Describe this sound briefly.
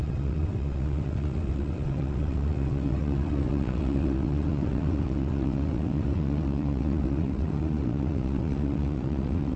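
Cabin noise of a Boeing 767-300ER's Pratt & Whitney PW4060 engines through landing.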